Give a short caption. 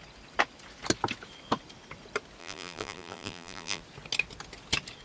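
Metal hand tools and steel brake parts knocking and clanking on a workbench as a classic Mini's rear hub and brake back plate are unbolted from the radius arm.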